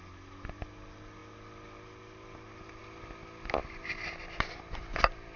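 Boat engine running steadily at low speed, with a few sharp knocks, most of them in the second half.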